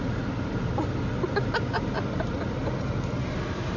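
Steady low hum inside a car's cabin, with a quick run of faint short clicks about one and a half seconds in.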